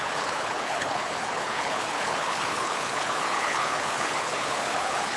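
Steady rushing of fast-flowing floodwater on a swollen river, an even hiss without distinct splashes.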